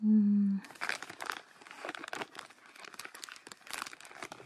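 Plastic sweet packet crinkling as it is handled, a dense run of irregular crackles from about a second in. Just before, a short hummed note from a voice.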